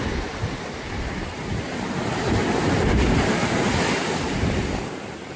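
Rough, storm-driven sea surf breaking and washing over rocks and pebbles. It swells to a loud rushing wash about halfway through, then recedes. Wind buffets the microphone.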